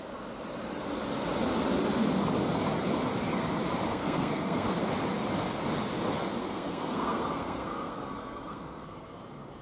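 E2 series Shinkansen passing through the station at speed on a through track: a rushing noise that builds over about two seconds, holds loud for several seconds, then fades away near the end.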